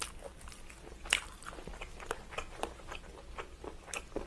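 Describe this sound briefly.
Close-up eating sounds of a person biting and chewing fried chicken with green onion kimchi: wet mouth clicks and smacks throughout.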